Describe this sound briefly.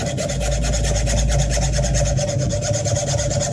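Small hand file rasping on the steel cocking lever of a Gamo Carbon Storm air rifle in rapid, steady strokes.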